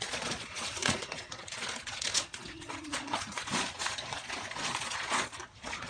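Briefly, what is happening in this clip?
Paper crinkling and rustling, with scattered crisp clicks, as hands dig a big handful of paper confetti filling out of a cardboard llama-shaped toy box.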